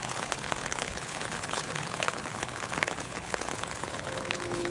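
Steady rain falling, with many individual raindrops ticking sharply over the hiss.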